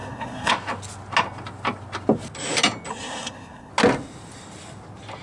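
Scattered metal clicks and knocks as bolts are started into a steel plow-mount plate under the frame, the sharpest about half a second in and again about four seconds in. A cordless drill/driver runs a bolt in briefly about two and a half seconds in.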